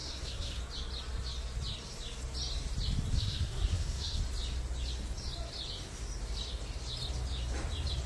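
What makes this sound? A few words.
bee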